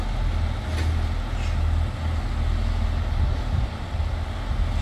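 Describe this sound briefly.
Pacer train's diesel engine running in a steady low rumble.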